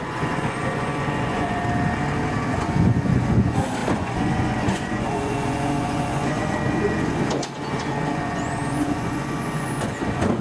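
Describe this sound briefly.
Volvo FL250 side-loader garbage truck working a kerbside pickup: its diesel engine runs steadily under a hydraulic whine while the lift arm handles a recycling bin, with clattering and knocks as the recyclables are tipped and the bin is set down.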